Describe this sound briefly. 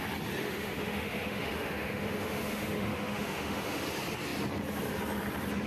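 Steady drone of a passenger river launch's engine under way, mixed with the loud rush of churning wake and waves along the hull.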